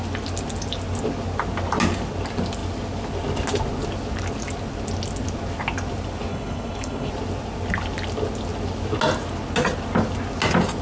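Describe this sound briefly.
Beef short rib soup broth being ladled over glass noodles and radish in a bowl: dripping, trickling liquid with scattered sharp clicks.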